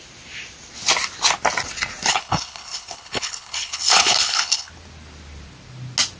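Paper banknotes crinkling and rustling as they are handled and swapped, in a run of quick crackles that is loudest about four seconds in. A single sharp click follows about a second later.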